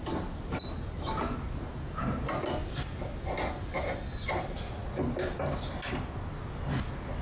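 Irregular small metallic clicks and taps as a pulley with a taper-lock bush and key is fitted by hand onto an electric motor's shaft.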